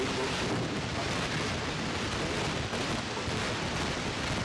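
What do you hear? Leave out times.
Loud, steady hiss and rumble of recording noise, with a faint voice barely audible underneath it.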